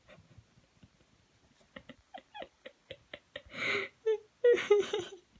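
A person giggling in short rapid bursts, getting louder about three and a half seconds in.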